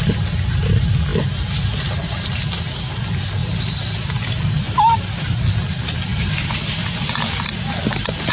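Long-tailed macaques moving among dry leaf litter: a steady low rumble throughout, one short high squeak about halfway, and a cluster of light crackles near the end as a monkey walks over the dry leaves.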